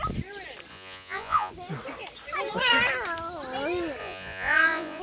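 Animal bleating: several pitched, wavering calls, a short one about half a second in, a long one through the middle and another near the end.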